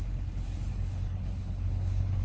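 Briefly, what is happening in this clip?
A bus engine and road noise heard from inside a double-decker as a steady low rumble while it drives along.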